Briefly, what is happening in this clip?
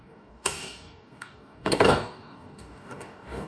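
Hammer tapping on a steel tool held against a chainsaw's clutch, in short runs of light, ringing metal taps with pauses between, to rock loose a piston seized in its cylinder.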